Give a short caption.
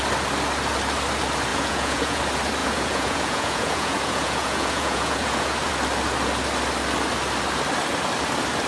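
Steady rush of water from a cascading forest stream tumbling over rocks.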